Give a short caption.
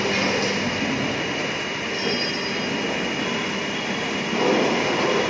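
Injection moulding machine running through a moulding cycle.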